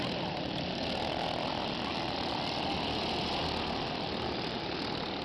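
Small engines of several racing karts running at speed together, a loud, steady drone as they pass close by.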